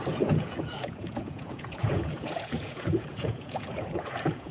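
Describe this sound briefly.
Choppy sea water slapping against the hull of a small fishing boat, with wind buffeting the microphone. Irregular sharp knocks are scattered throughout.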